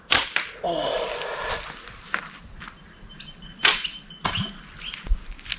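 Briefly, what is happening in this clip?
Three sharp snaps of a slingshot's rubber bands releasing as shots are fired in turn.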